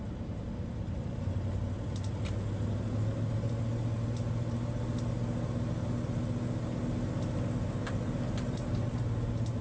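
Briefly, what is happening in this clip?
Inside the cab of a Class A motorhome under way.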